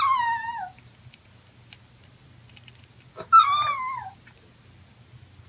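Dog whining twice, about three seconds apart: each whine is a wavering call of under a second that falls in pitch. Faint ticks of an African grey parrot's beak working at an orange fall between the whines.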